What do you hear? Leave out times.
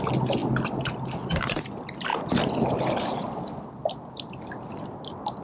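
Shallow water splashing and sloshing around a wading angler's feet.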